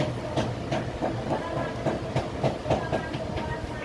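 A run of light clicks and taps, about three a second, over a steady hum.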